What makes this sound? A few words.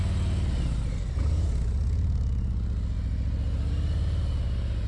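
motorcycle engine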